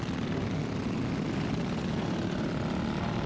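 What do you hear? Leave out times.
A pack of mini bike engines running together, a steady loud buzz as the group rides off.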